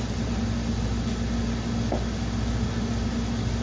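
Steady low electrical hum of a household appliance or blower filling the room, with one brief faint sound about two seconds in.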